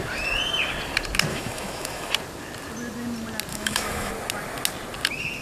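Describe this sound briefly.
Dry grass tinder and wood kindling crackling as a fire catches in a steel fire pit.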